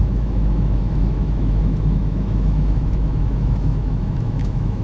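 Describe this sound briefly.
2010 Ford Mustang GT's 4.6-litre V8 heard from inside the cabin while driving, over steady road rumble.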